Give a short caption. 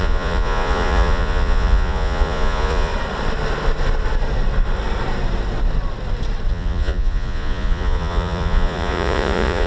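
Kubota M6040SU tractor's diesel engine running loudly and continuously.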